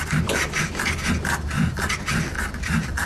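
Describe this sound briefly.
Plastic rotor nut being wound by hand onto the shaft of a Fisher & Paykel Smart Drive washing-machine motor.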